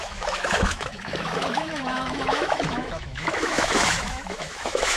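Feet splashing as someone wades through ankle-deep water, the noisiest splashes a little past the middle, with indistinct voices in the background.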